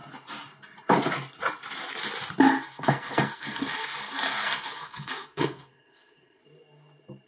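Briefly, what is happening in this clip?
Tissue paper rustling and crinkling as a sneaker is pulled out of a cardboard shoebox, mixed with several knocks of shoe and box against a wooden table.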